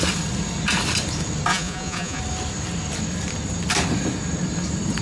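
A handful of sharp knocks and scuffs from a pitchfork and boots working the wood-chip compost of a chicken run, the loudest about three and a half seconds in, over a steady low background hum.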